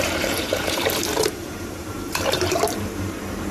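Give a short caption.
Water poured from a steel vessel into a pressure cooker, splashing over dal and garlic.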